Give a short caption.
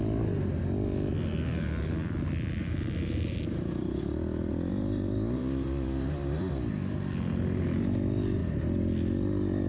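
Honda CRF250R's single-cylinder four-stroke engine being ridden hard, revving up and falling back again and again.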